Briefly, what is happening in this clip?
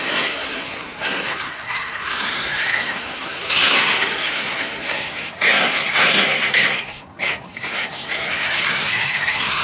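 Traxxas Summit RC monster truck's electric motor and drivetrain whining in bursts as the throttle is worked on and off, the pitch rising and falling with speed, with short gaps between bursts.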